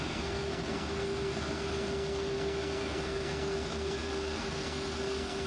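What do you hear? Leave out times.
Airbus A340-600's four Rolls-Royce Trent 500 jet engines running at low thrust while the airliner taxis.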